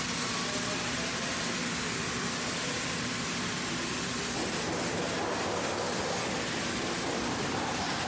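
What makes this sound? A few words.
spray gun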